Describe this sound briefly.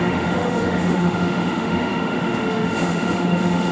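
Inside a moving Alstom Citadis low-floor electric tram: steady running rumble with a faint electric whine that falls slowly in pitch as the tram slows toward a stop.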